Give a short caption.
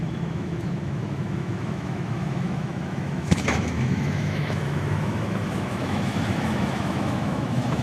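Motor vehicle running steadily with tyre noise on a wet road.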